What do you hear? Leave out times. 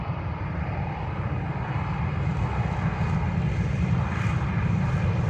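Twin jet engines of F-15 Strike Eagles.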